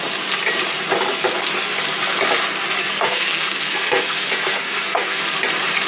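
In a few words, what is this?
frying food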